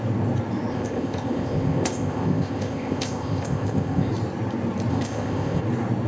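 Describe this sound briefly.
Garlic cloves being peeled by hand: a few sharp clicks and crackles as fingernails work the papery skins, over a steady low hum.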